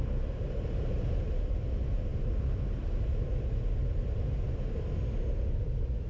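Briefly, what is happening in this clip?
A car driving: a steady low rumble of road, wind and engine noise.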